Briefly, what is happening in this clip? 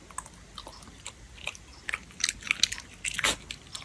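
Cairn terrier chewing blueberries: faint, scattered wet clicks and crunches in small clusters.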